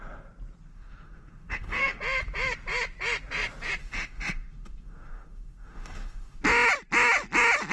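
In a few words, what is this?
duck call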